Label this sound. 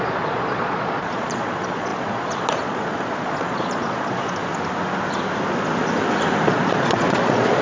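softball bat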